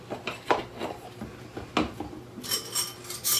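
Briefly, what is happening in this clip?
A metal utensil clinking and scraping against a jar as tahini is stirred. There are scattered separate clicks.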